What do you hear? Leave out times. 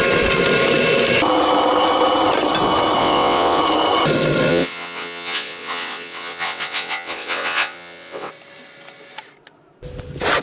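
Electric twin-shaft shredder chewing crushed aluminium cans.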